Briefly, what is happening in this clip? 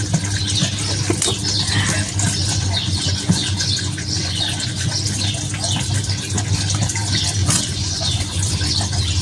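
Small birds chirping constantly over a steady low hum, with a few sharp clicks.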